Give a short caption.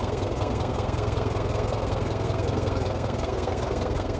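1926 Ford Model TT's four-cylinder flathead engine idling on magneto, its ignition coils clicking.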